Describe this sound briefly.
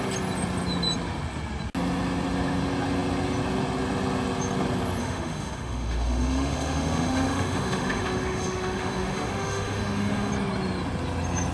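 CAT D6R crawler dozer's diesel engine working hard.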